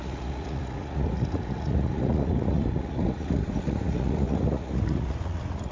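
Wind buffeting the microphone while the camera is on the move: a dense, uneven low rumble that gusts louder from about a second in.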